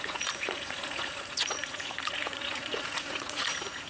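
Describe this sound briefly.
Close-up eating sounds: irregular wet clicks and smacks of grilled chicken wing meat being torn apart and dipped into chili sauce in a clay bowl, with mouth smacking while chewing.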